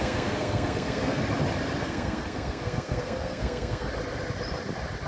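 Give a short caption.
Class 197 diesel multiple unit pulling away and accelerating hard, its engine and running noise fading steadily as it draws off into the distance.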